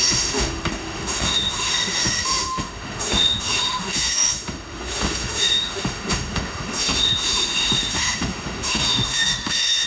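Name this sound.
train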